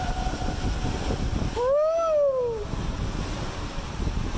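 Water and air rushing through an enclosed water slide tube as a rider slides down. About two seconds in, a person gives one long yell that rises and then falls in pitch.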